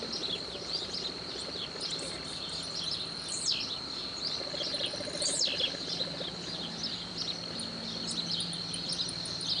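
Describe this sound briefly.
Wild birds and insects at dawn: a steady high-pitched insect drone runs throughout.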